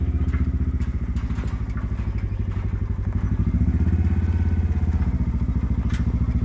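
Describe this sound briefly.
The engine of the vehicle towing the sawmill trailer runs steadily with an even, fast pulse.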